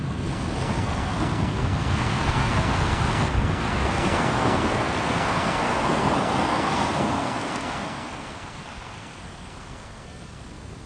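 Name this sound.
surf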